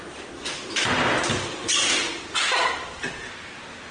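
Claw machine prize-chute flap being knocked and swung as a plush prize is pulled out: a handful of sharp thuds and knocks, then quieter.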